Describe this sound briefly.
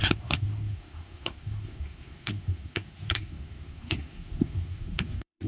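About a dozen sharp clicks at irregular intervals over a low rumble.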